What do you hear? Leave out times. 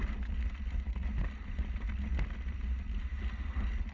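Engine of an off-road vehicle running.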